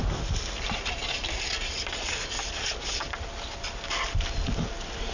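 Handling noise from a fishing rod and reel: scattered light clicks and rubbing over a low rumble.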